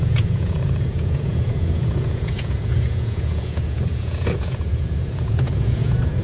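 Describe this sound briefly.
Car driving, heard from inside the cabin: a steady low rumble of engine and road noise, with a few light clicks.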